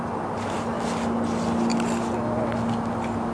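A steady low hum under a constant hiss, with a few faint clicks.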